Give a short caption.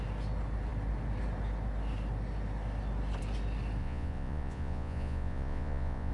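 Steady low rumble of a train running, with a few faint clicks scattered through it.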